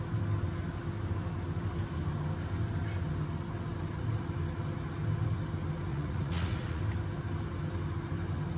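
Steady low mechanical drone with a constant hum tone in it, as from an engine or machine running in the background, and one faint click about six and a half seconds in.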